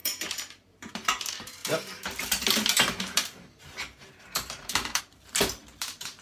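Sheet-metal back plate of a flat-screen TV being pried up and lifted off its chassis, rattling and clanking in a run of metallic clicks and knocks, busiest in the middle, with a sharp knock about five seconds in.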